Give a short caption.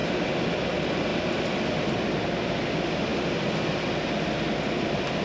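Car driving steadily along a narrow lane: a continuous rush of engine and tyre noise with a faint engine hum.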